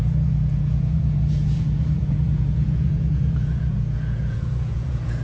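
Steady low rumble of an idling engine, with an even fine pulse.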